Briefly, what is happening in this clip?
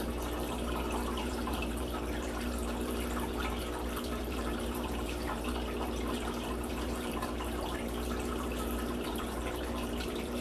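Saltwater aquarium equipment running: a steady rush of circulating water over a constant low electrical hum from a pump.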